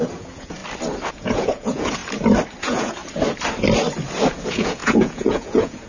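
Yorkshire pigs grunting: the sow and her 22-day-old piglets. There is a steady run of short grunts, with two louder ones in the middle.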